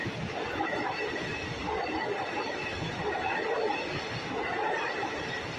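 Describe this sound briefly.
An ALCO diesel locomotive hauling a DEMU rake passing close by at speed.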